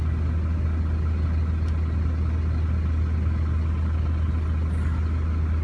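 Scania truck's diesel engine idling, heard from inside the cab as a steady low rumble.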